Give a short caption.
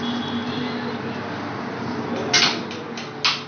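Metal kitchenware being handled, giving sharp knocks and clicks: a few spaced ones.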